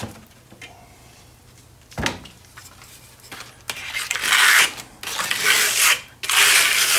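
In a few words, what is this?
plaster trowel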